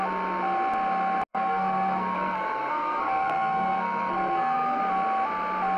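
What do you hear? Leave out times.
JT65 digital-mode signals on a Tecsun PL-600 shortwave radio in SSB at 7077 kHz.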